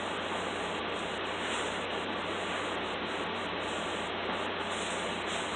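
A steady, even hiss with a faint low hum and no separate knocks or clicks.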